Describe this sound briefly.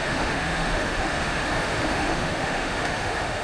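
Mountain bike rolling fast down a rough dirt trail: a steady rush of tyre noise and wind on the microphone, with a few faint clicks from the bike.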